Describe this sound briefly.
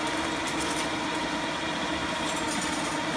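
Duplo 1060 paper collator tower running with a steady mechanical hum and whine, as it idles and feeds one collated set at a time.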